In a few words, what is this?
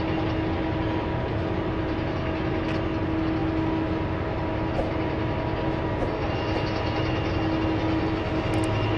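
dump truck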